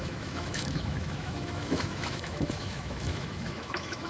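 Hands kneading and squeezing wet grated coconut in a bowl, soft squelching with liquid trickling, the pressing out of coconut milk.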